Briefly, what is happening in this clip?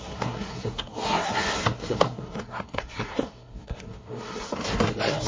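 A cardboard shipping case is opened by hand. Its packing tape is slit along the seam, and the cardboard scrapes and rustles in irregular bursts with a few sharp clicks as the flaps are worked and the outer box is pulled up off the boxes inside.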